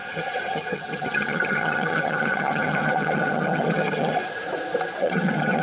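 Underwater sea sound on a reef: a steady, fluctuating watery haze with scattered small clicks and crackles, and a faint steady high tone underneath.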